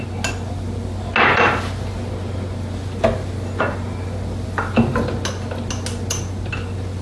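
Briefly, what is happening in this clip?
Handling of kitchenware: a spatula scraping and tapping against small ceramic ramekins and a plastic blender jar, with scattered clinks and knocks as dishes are picked up and set down.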